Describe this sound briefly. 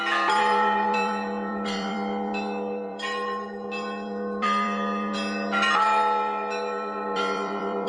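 Russian Orthodox church bell ringing (zvon): a ringer pulls the clapper ropes of several fixed bells, quick strikes of the small high bells over the steady hum of the larger ones.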